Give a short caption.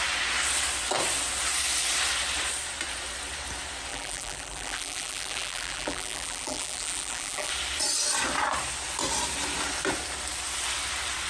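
Minced meat sizzling in oil in a metal wok while a metal slotted spoon stirs it, with sharp clacks and scrapes of the spoon against the pan.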